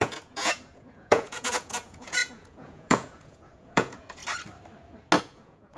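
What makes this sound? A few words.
bamboo chopping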